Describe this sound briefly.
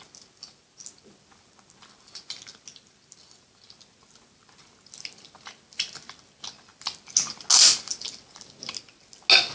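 A person chewing mouthfuls of jellied meat (kholodets) close to the microphone.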